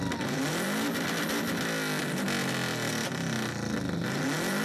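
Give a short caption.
Straight-piped Subaru Impreza WRX STi (GDB) turbocharged flat-four, stationary, revved up and down over and over.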